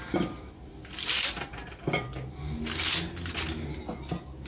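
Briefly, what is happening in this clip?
Baking paper crinkling and crackling as chocolate-dipped strawberries are peeled off it, with light taps as they are set down on a china plate.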